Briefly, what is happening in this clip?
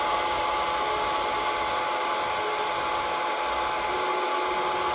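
A Snapmaker Artisan running: a steady motor whine over a fan-like hiss, with several steady tones that switch on and off and change pitch.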